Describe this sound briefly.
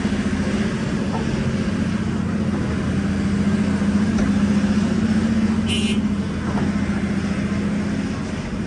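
Volvo EC700 excavator's diesel engine and hydraulics running under load, heard from inside the cab as it digs and swings. The engine note swells and eases with the work.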